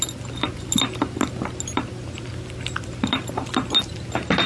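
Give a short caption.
Cats crunching dry cat treats, with irregular sharp crunches and clinks as treats and teeth knock against ceramic saucers. Some clinks ring briefly.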